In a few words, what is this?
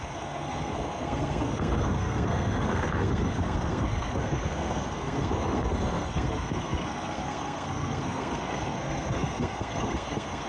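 truck engine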